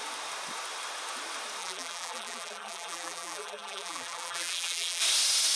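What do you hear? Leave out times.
Northridge belt grinder running.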